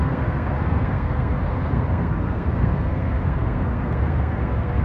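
Steady low rumble of distant city traffic, an even hum with no single event standing out.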